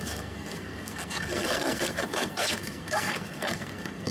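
Plastic control panel scraping and clicking as it is pushed back into its opening in a gaming chair's leather-covered side, with a run of short scrapes and knocks from about halfway through.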